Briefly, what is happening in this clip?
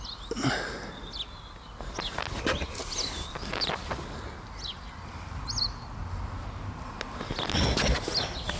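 Scattered soft knocks and rustles from a gardener shifting on a wooden plank while sowing seeds by hand into soil, with birds chirping now and then in the background.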